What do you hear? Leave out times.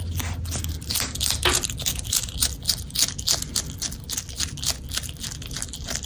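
A pet striped skunk chewing a raw carrot stick: a steady run of small crunches and clicks.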